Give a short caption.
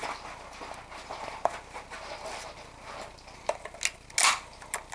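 Shotgun being loaded shell by shell with small clicks and clacks.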